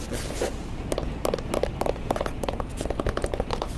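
Fingers handling a paperback book: irregular taps, scratches and crinkles on its cover and pages, growing busier toward the end.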